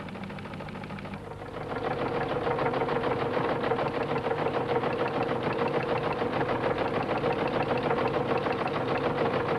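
Electromechanical teleprinter printing a message and punching paper tape. At first only a steady running hum is heard; about one and a half seconds in, the typing mechanism starts a fast, even clatter, with a steady tone underneath.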